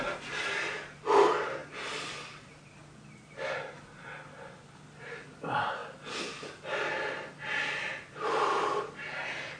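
A man breathing hard in quick, heavy breaths, catching his breath after a high-intensity exercise interval. There is a short lull about two and a half seconds in.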